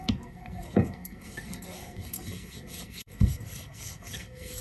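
Wooden rolling pin rolling out dough on a stone rolling board: a soft rubbing scrape, with a sharp knock about a second in and a duller thump past the middle.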